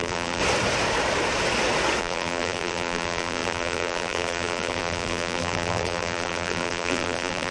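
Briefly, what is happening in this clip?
Flowing river water babbling over shallows, a steady, even rushing wash with no pauses or single events.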